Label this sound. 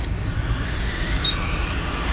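heat gun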